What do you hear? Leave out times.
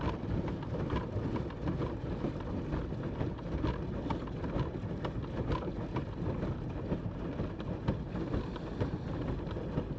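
A pedal boat's paddle wheel churning through lake water, giving a steady patter of small splashes over a low rumble.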